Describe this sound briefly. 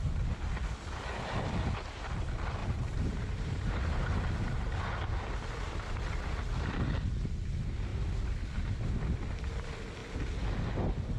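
Wind buffeting a GoPro Hero 8's microphone as a skier descends a groomed slope, a steady heavy rumble. Over it, the hiss of skis scraping across packed snow swells and fades with each turn.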